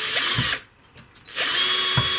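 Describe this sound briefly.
Cordless drill-driver spinning in two runs.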